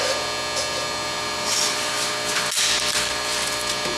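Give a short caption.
Steady electrical hum with scattered knocks and clinks from handling the liquid nitrogen dewar, a cup and the dewar's transfer hose.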